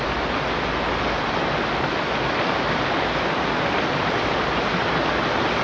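Mountain stream rushing over a small rocky cascade: a steady, even rush of water.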